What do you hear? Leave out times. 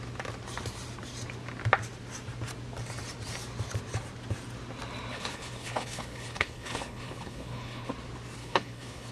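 Sheets of paper being folded and handled: soft rustles and crinkles with scattered sharper crackles and taps, over a low steady hum.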